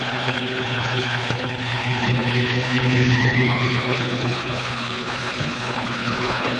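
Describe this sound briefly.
1/6-scale 3D-printed RC snowmobile running across snow.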